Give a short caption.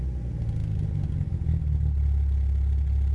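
SEAT car's engine idling through its exhaust pipe.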